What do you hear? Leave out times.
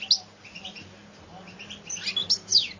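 European goldfinch singing.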